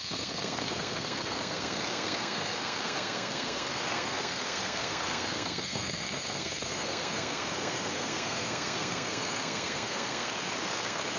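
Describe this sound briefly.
Handheld electric stone cutter running under load as it cuts through a granite slab: a loud, steady high-pitched whine and grinding rush. The pitch of the cut dips briefly a few times as the load on the blade changes.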